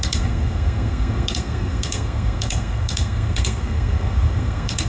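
A computer mouse clicking about seven times at uneven intervals, some clicks in quick pairs, over a faint low hum.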